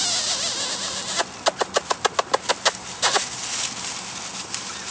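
Rustling and scuffing in dry grass and straw close to the microphone, with a quick run of about ten sharp clicks in the middle.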